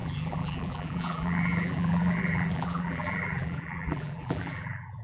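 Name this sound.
crow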